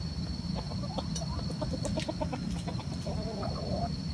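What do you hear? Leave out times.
Wild junglefowl clucking softly while they forage.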